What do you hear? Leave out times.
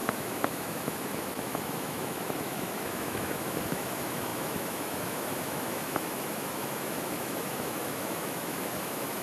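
Rushing water of a shallow mountain stream over stones.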